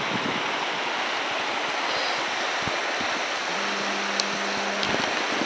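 Steady rushing of a mountain river's current around kayaks on the water, with a few faint knocks and a brief low hum a little past the middle.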